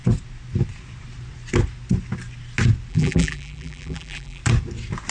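A deck of oracle cards handled on a table as cards are drawn: about nine irregular soft taps and slaps of card against card and table.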